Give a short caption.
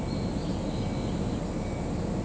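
Shinano Railway 115-series electric train pulling slowly out of the station toward the listener on a test run: a steady low rumble of motors and wheels.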